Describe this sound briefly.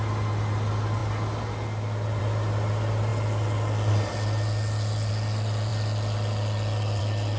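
Case IH 635 Module Express cotton picker running in the field, its six-cylinder Iveco engine and cotton-blowing system making a steady drone: a strong low hum under a broad hiss.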